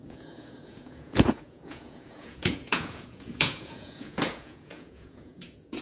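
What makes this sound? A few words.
footsteps and door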